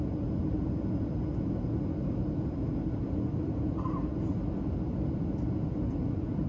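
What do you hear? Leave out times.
Steady cabin roar inside a Boeing 737-700 on descent, heard from a window seat over the wing: the CFM56-7B turbofans and the rush of air over the fuselage, deep and even.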